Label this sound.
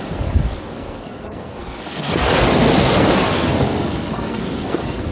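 ocean waves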